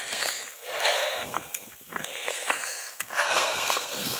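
A walker breathing hard on an uphill climb, a breath about every second.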